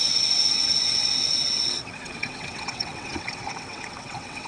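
Underwater sound picked up by a diver's camera. A steady hiss with a faint high whine cuts off sharply about two seconds in. After that come faint crackling clicks and small bubble pops.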